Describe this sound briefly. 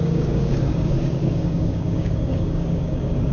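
A steady low rumble with a few faint scattered ticks.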